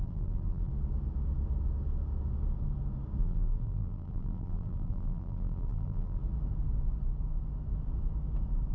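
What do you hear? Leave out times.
Toyota Fortuner's 2.7-litre naturally aspirated four-cylinder petrol engine running on the move, with steady road rumble. The engine note climbs and drops back a few times as the six-speed automatic shifts.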